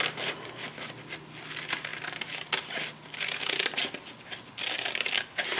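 Craft scissors snipping through stiff card paper in a run of short, irregular cuts, with the paper rustling as it is turned between snips.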